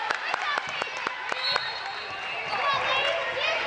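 Volleyballs being hit and bouncing in an echoing gym: many sharp knocks, several a second, over a steady hum of crowd chatter and distant voices, with a few brief high squeaks in the middle.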